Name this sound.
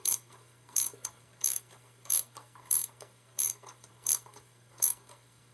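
ratchet wrench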